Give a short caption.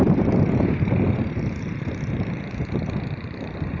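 Strong gusty wind buffeting the microphone, a dense low rumble that rises and falls, with vehicle traffic noise underneath.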